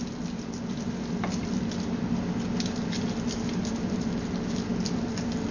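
Spatula spreading and smoothing a thick chicken-and-rice casserole mixture in a glass Pyrex baking dish: scattered soft scrapes and squishy ticks over a steady low hum.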